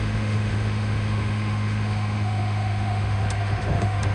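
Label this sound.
engine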